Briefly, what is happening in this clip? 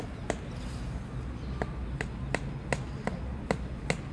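A small signpost being hammered into the ground.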